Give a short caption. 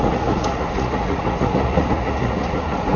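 Train running with a steady low rumble and hiss and a few faint clicks.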